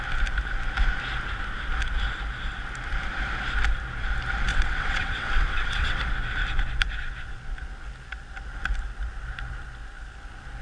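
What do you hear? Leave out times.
Wind buffeting an action camera's microphone while skiing, a low rumble that rises and falls, with skis hissing over the snow.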